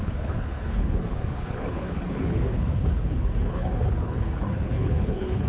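Loud outdoor city noise: a steady, rumbling haze heaviest in the low end, with a few faint steady tones in it and no clear single source.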